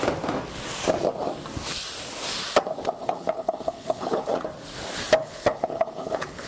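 Onions, garlic and bacon sizzling in oil in a nonstick wok while a wooden spatula stirs them, knocking and scraping against the pan, with a quick run of knocks from about two and a half seconds in.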